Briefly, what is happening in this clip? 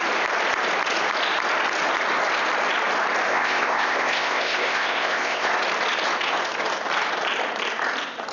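Audience applauding.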